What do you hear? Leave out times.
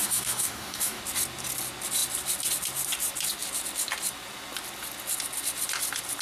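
A toothbrush scrubbing the alcohol-wetted trigger switch and control board of a Milwaukee M12 drill, with scattered light clicks and knocks of the plastic housing being handled. The switch is being cleaned because dirt makes it stick.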